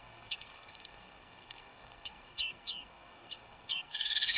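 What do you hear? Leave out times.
Bearded reedlings calling: a string of short, high calls, many dipping in pitch.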